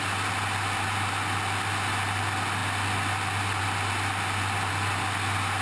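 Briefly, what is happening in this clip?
Steady low drone of an aircraft in flight with a constant rush of wind, picked up by a camera mounted on the wing.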